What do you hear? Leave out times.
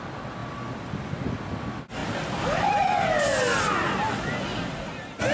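Police siren sounding in falling pitch sweeps.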